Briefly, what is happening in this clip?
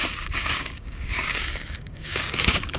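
Small paper seed envelope crinkling and rustling in irregular bursts as seeds are shaken out of it, with fingers scraping in the fine gravel of the seed pots.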